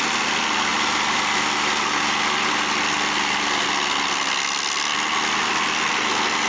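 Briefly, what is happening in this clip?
Diesel engine of a Ford tractor fitted with crawler tracks, running steadily under load while pulling a rotary tiller through wet mud, together with a steady noise of the tiller and tracks working the paddy.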